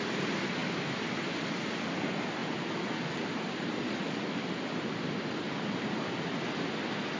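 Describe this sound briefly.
Heavy storm surf breaking over and around a stone harbour pier.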